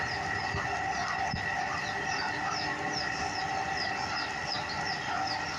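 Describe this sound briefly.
Many small birds chirping together, a dense chatter of short high chirps over a faint steady hum.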